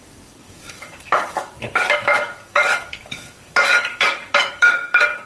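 Wooden spoon scraping and knocking chopped vegetables off a ceramic plate into a glass bowl: a quick run of clinks and scrapes, some with a short ringing note, starting about a second in.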